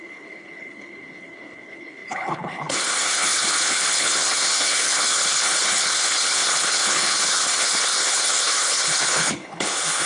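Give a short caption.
Komax Cosmic 42R automatic coaxial cable stripping machine running two stripping cycles.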